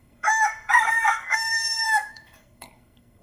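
A rooster crowing once: a single cock-a-doodle-doo of about two seconds, its last note held long and steady.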